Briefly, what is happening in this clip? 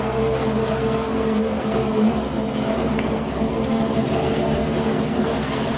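Steady mechanical hum of the lake freighter ALGORAIL's engines and machinery, close beside the hull, with several steady tones running through it.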